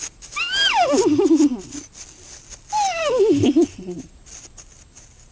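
A child's voice imitating a horse neighing: two long calls that start high and slide down with a wobble, the second one more wavering.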